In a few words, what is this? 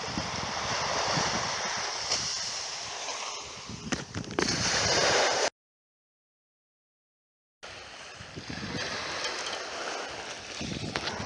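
surf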